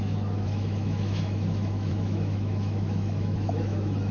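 A steady low electrical or machine hum at an even level, with no strokes or breaks in it.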